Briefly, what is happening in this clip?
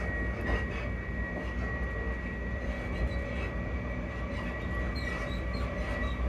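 Passenger train running on the rails: a steady low rumble with a high, even whine over it and a few light clicks from the track.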